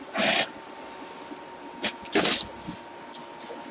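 Handling noises from a box break: a short soft rustle about half a second in, then a sharper, louder rustle about two and a half seconds in, with a few faint clicks.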